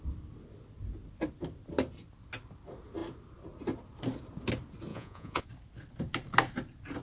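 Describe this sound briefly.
Irregular clicks, taps and knocks of hands working on a car's rear door frame, handling the window glass, channel and trim parts. The knocks are scattered.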